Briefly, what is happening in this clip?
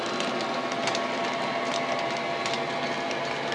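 Model railway freight wagons rolling past, their wheels clicking irregularly over the track joints, over the steady drone of a model Class 57 diesel's ESU sound decoder engine sound played through an EM1 speaker.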